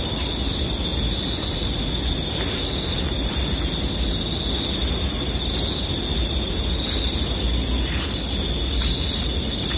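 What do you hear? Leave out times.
Crickets and other night insects calling in a steady, unbroken chorus.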